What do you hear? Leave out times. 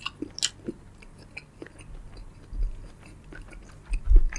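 Close-up eating sounds from a seafood boil: chewing with crunches and wet clicks of shell and food.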